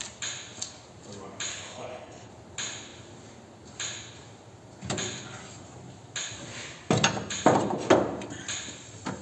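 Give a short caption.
Irregular knocks and clunks of hand tools and wooden body framing being handled and shifted about.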